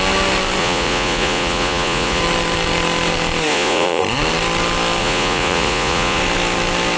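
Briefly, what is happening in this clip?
Tanaka two-stroke brush cutter engine running: idling, revved up to a high steady speed, a short dip and back up.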